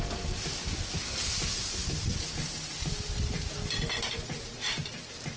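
Hot gas-grill grate sizzling as grilled pork is lifted off with tongs. Several sharp metallic clinks of the tongs against the grate and plate come in the second half.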